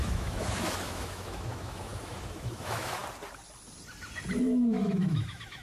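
Asian elephants splashing in shallow water. About four and a half seconds in, an elephant gives one loud roar that rises and then falls in pitch.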